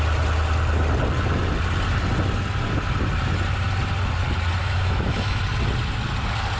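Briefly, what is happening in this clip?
Oliver 2255's Caterpillar 3150 V8 diesel running steadily at low speed while the tractor is driven around a snowy field to warm up after a cold start. It is heard close up from the hood.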